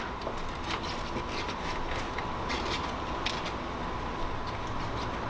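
Plastic clip tabs of a BMW's gloss black kidney grille clicking and creaking as they are pushed in and the grille is worked out of the front bumper: a run of irregular clicks over a steady background hum.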